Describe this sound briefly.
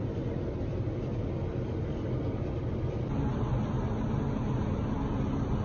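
Combine harvester running steadily while cutting and threshing soybeans, heard from inside the cab: a constant engine and machinery drone with a strong low hum.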